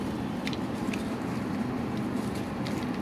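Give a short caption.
A few light clicks and taps of small plastic toy doctor-set pieces being picked up and set down by hand, over a steady low background hum.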